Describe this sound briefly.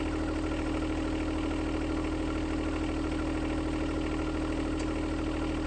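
John Deere compact tractor's diesel engine idling steadily.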